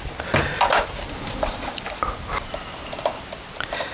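Hands working on a plastic battery charger case with a meter module fitted into it: a few sharp plastic clicks and taps, the two loudest about half a second and a second in, then lighter scattered ticks.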